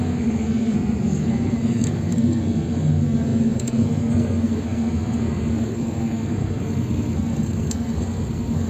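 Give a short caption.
Inside a NefAZ 5299 city bus under way: its Cummins ISBe six-cylinder diesel and drivetrain running with a steady low drone over road noise.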